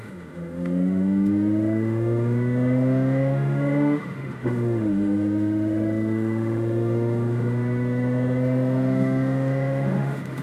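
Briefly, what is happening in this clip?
Car engine heard from inside the cabin, accelerating hard with its pitch climbing steadily.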